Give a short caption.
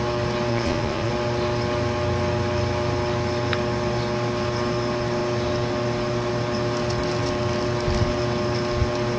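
Steady electrical hum made of several constant tones over a low hiss.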